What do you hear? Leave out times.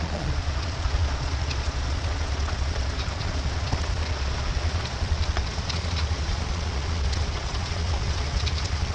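Steady rain falling on open ground, with scattered sharp drop hits and a steady low rumble underneath.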